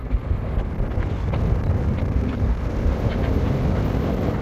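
Steady roar of a fast-flowing river, loudest in the low rumble, with a few faint clicks over it.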